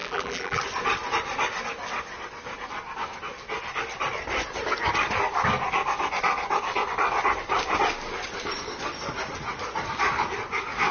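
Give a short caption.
Dogs panting hard and fast while they play-wrestle, with a few scuffling knocks.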